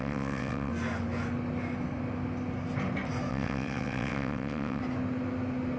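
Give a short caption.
A hydraulic excavator's diesel engine running steadily.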